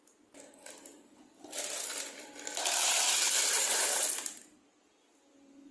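Dry pasta poured from a plastic tub into a plastic storage container: a dense rattle of hard pieces hitting plastic. It builds about one and a half seconds in, is loudest for nearly two seconds, then stops abruptly. A few light clicks of plastic being handled come before it.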